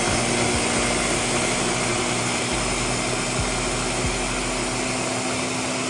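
Ninja countertop blender running at full speed, puréeing a thick soup of roasted butternut squash, peppers and coconut cream: a loud, steady whir with a steady hum beneath it.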